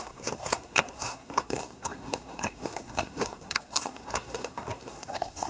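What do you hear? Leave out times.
Crunching and chewing of crispy fried crab, the shells cracking between the teeth in rapid, irregular bites.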